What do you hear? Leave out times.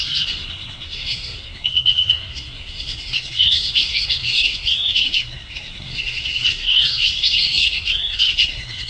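A flock of black-bellied whistling ducks giving high, squealing whistled calls, many birds calling over one another with hardly a break.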